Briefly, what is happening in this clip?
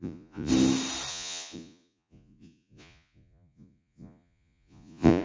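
Power drill running in short bursts to back out the fasteners holding a car door speaker in its housing.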